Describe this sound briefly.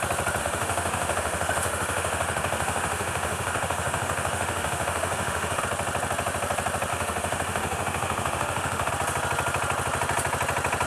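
Kamco power tiller's single-cylinder diesel engine running steadily with a rapid, even knocking beat as it pulls its rotary tiller through wet paddy mud.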